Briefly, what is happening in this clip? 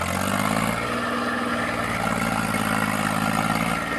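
Eicher 480 tractor's diesel engine running and revving up several times under load, with the tractor and its loaded trolley stuck in sand.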